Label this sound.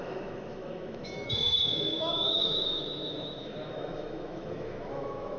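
signal tone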